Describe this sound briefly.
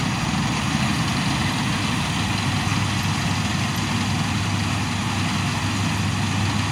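Panesar combine harvester running steadily under load as it cuts a standing crop.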